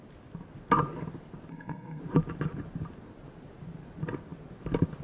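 Handling noise from a small action camera being moved and fitted: two sharp knocks, then a few lighter clicks near the end, over a low steady hiss.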